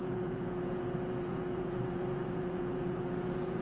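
Steady whirring hum of bench test-equipment cooling fans, with a constant mid-pitched tone running through it.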